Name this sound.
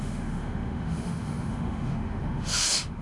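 duck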